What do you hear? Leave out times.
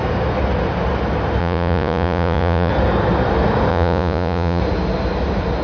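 Boeing 737-800 jet engine noise during pushback: a steady rumble and hiss.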